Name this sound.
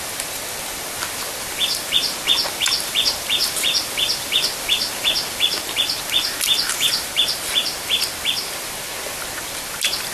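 bird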